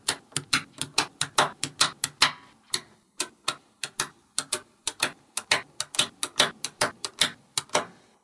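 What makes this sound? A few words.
magnetic balls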